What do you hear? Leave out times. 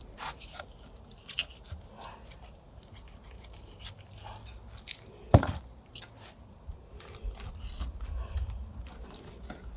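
Mora 711 knife cutting and scraping meat and cartilage off a pig's head: irregular crunching, scraping and small clicks, with a few sharper knocks.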